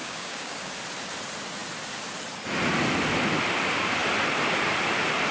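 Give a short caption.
Waterfall.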